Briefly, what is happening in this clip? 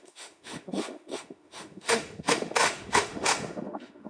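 Cordless impact driver driving screws.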